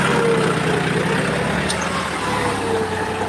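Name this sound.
tractor engine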